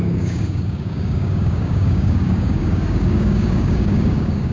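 Bus engine running as the bus pulls past close by, over a steady rumble of motorcycle and car traffic, with a short hiss about half a second in.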